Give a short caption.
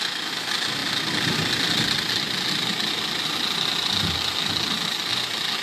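A small motor running steadily with an even hiss, with a few low thumps along the way.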